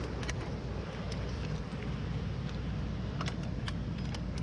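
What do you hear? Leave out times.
A person scrambling along a washed-out riverbank with fishing gear: a steady low rumbling noise.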